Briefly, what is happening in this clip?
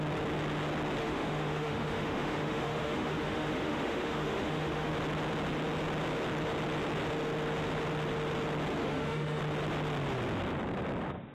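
Wind rushing over the microphone of an onboard camera on an RC Calypso glider in flight, with the glider's motor and propeller drone rising in at the launch.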